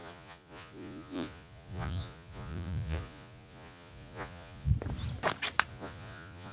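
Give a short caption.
Footsteps on a stone-paved path, with a few short bird chirps heard faintly in between.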